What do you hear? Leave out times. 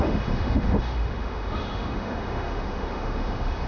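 Steady road and engine rumble with wind noise from a car driving in city traffic.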